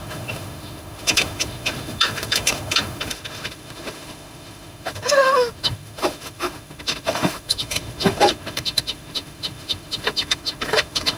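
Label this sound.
spanner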